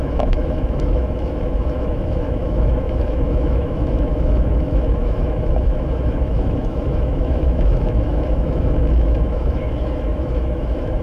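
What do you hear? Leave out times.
Steady wind and road noise from a road bike at race speed, recorded by a Fly6 rear-facing camera-light mounted on the bike, with a few sharp knocks scattered through it.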